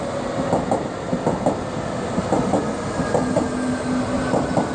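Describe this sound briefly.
Berlin U-Bahn H-series train running past, its wheels clicking over the rail joints in quick pairs.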